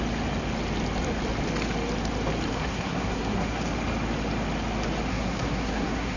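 Outboard motor running steadily on the water, a constant low hum under a wash of water noise.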